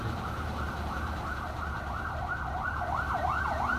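Emergency vehicle siren wailing in a fast yelp, its pitch sweeping up and down about three times a second, faint at first and growing louder toward the end, over a low steady engine rumble.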